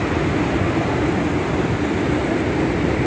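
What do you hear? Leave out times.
Steady rush of white water pouring fast over rocks where a mountain lake drains out through a stone-lined outlet channel.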